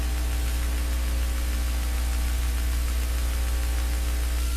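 Steady low electrical hum with a constant static hiss: mains hum and noise in the outdoor live cam's audio feed.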